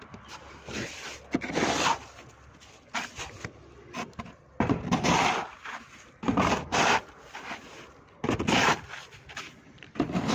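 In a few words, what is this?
hailstones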